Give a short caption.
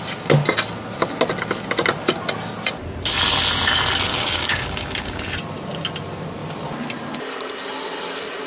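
Small screwdriver clicking and scraping against the rusty pressed-steel tabs of a toy truck plate as they are pried open.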